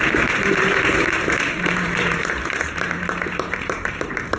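Audience applauding, dense at first and thinning to scattered separate claps toward the end.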